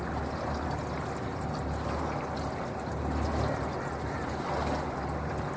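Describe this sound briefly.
Electric boat under way with a steady low rumble of water and wind on the microphone.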